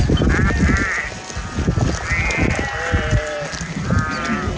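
Sheep in a grazing flock bleating, about four separate bleats at different pitches, one of them lower.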